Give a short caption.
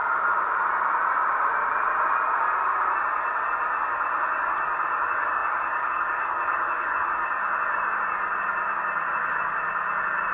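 H0 scale model locomotives running on the track: a steady whirring of their electric motors and wheels rolling on the rails.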